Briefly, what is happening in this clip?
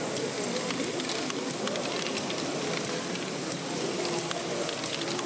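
Steady hall ambience: many overlapping crowd voices with a dense, continuous clicking and clattering of Lego ball-moving machines running.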